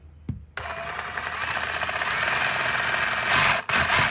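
Milwaukee M18 FUEL Sawzall brushless cordless reciprocating saw running free without cutting. The trigger is squeezed about a second in and the motor speeds up to a steady whir; it cuts out briefly near the end and starts again.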